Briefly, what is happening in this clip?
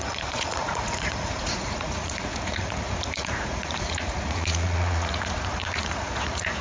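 Pekingese dog gnawing a hard chew treat: faint, irregular clicks and crunches of teeth on the stick.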